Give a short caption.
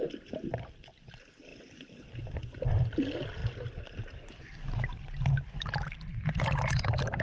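Water sloshing and gurgling around a GoPro HERO6 held just under the surface while snorkeling, heard muffled through the water as irregular low thumps.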